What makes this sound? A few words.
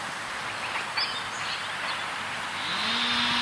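RC plane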